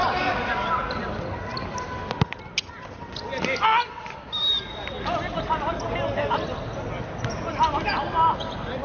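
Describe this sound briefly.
A football being kicked and struck on an artificial-turf pitch, sharp thuds scattered through, over players' shouts and calls.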